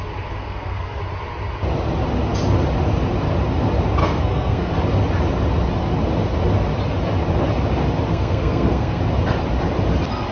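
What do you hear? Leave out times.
Running noise of the Sunrise Seto sleeper train, a 285 series electric train, heard from inside the cars.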